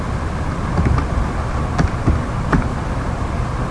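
A few scattered keystrokes on a computer keyboard, single separate clicks over a faint steady hiss.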